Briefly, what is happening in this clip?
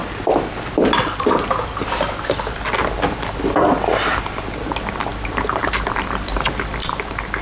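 Glass beer bottles being handled and set down on a table.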